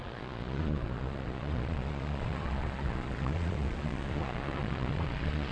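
Whitewater of a big river rapid rushing and churning around a raft as it runs into the waves, a steady rush of water with wind rumbling on the microphone.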